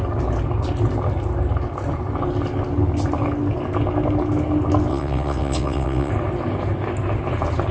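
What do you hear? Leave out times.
Coconut-milk sauce with tuna simmering in a metal pot, bubbling steadily as it is cooked down to reduce the broth, with a few short sharp ticks.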